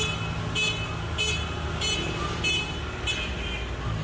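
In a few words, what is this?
combine harvester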